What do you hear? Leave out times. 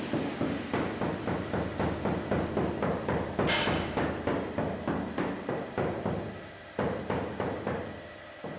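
Butt end of a wooden hammer handle tapping a 2x2 ft floor tile to bed it into the mortar and level it.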